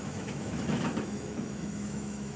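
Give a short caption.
Hyundai hydraulic crawler excavator running steadily as it loads a dump truck, its diesel engine and hydraulics holding a steady hum while the boom swings and the bucket digs and dumps. Scattered clicks and clanks run through it.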